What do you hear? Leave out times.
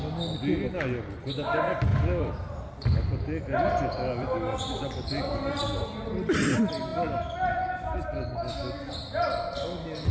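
A basketball bouncing on a wooden court during play, with players and coaches calling out, all echoing in a large gym.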